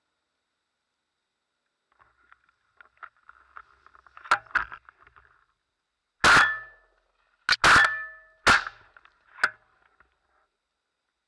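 Shotgun fired several times in quick succession at a flying pigeon, very loud and close from a camera mounted on the gun, the last shot quieter. Before the shots, a faint patter of small clicks.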